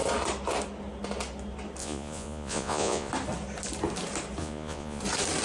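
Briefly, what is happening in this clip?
Cardboard box and packing tape being handled and picked at to open it: irregular scratches, crinkles and light knocks of the cardboard.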